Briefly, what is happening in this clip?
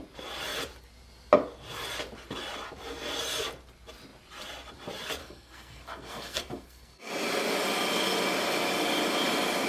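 Hand plane taking irregular shaving strokes across a wooden board.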